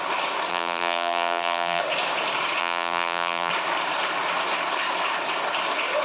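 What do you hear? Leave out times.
Audience applauding in a standing ovation: a long, steady round of clapping from a large crowd.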